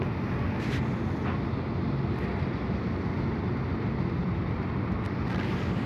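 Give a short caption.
Passenger ferry's engines giving a steady low drone as the ship backs away from the pier.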